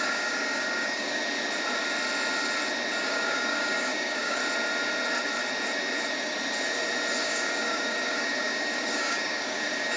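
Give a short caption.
Skew chisel cutting a spinning cross-grain blank of mixed woods on a wood lathe: a steady scraping hiss over a constant high whine from the running lathe.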